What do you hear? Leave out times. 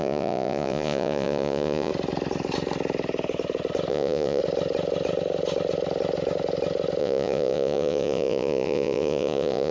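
Stihl 070 two-stroke chainsaw running unattended at idle with its bar pinched in the cut, the engine note wandering slowly up and down.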